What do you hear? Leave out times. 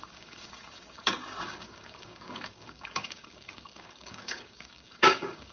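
Duck caldereta simmering in a thick sauce in a wok.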